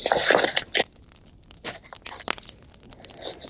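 Paper and sticker sheets being handled: a rustle lasting about a second, loudest near its end, then a few light taps and soft rustles.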